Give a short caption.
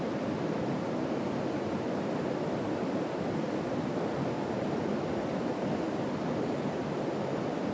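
Stream flowing, a steady even rush of water with no breaks or changes.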